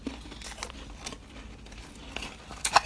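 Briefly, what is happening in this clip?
Powdery ice crunching in short, scattered bursts with quiet stretches between.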